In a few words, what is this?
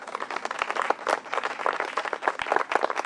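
applause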